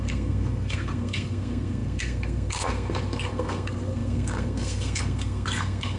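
Chewing crunchy tortilla chips from a taco salad: scattered sharp crunches and mouth clicks, the loudest about two and a half seconds in.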